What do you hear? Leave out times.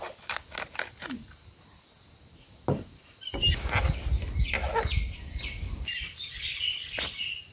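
Hand-twisted salt and pepper grinders clicking rapidly in two runs, a short pause between them.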